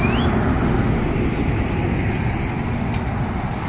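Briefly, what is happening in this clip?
Steady outdoor background rumble of traffic or wind.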